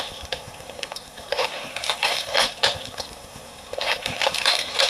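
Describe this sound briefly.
Handling noise at a cluttered workbench: scattered sharp clicks and light clatter of small tools and parts, with short spells of rustling, over a faint steady hum.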